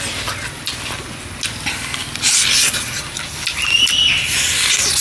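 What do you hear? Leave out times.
Close-up eating sounds from a cooked duck leg: wet chewing, lip smacks and sharp little clicks of meat being torn.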